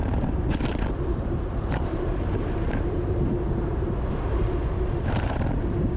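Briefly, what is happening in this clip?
Wind on the microphone and road noise from a bicycle riding along a road: a steady low rush with a faint hum, and scattered short ticks and rattles.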